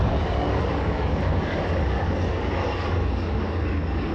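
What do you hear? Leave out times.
Boeing 737-300's CFM56-3 turbofan engines at takeoff power as the airliner rolls down the runway, a heavy low rumble with a faint high whine.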